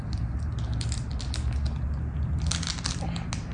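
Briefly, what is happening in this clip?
Thin clear plastic bag crinkling faintly in a child's hands as a small toy planet ball is worked out of it.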